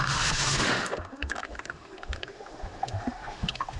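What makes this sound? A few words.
pool water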